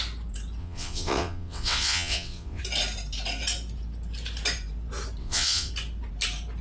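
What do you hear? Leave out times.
Metal chopsticks and spoons clinking and tapping against bowls and mussel shells as mussels are picked from a bowl of mussel soup: many short, irregular clicks at uneven intervals.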